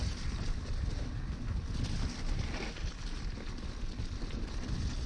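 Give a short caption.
Wind buffeting a mountain biker's action camera microphone as the bike rolls along a muddy, waterlogged trail, with tyres splashing and hissing through mud and puddles and many small knocks and rattles from the bike over rough ground.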